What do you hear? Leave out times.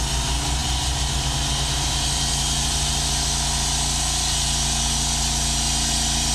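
Portable band sawmill running, its engine humming steadily while the band blade cuts through a log.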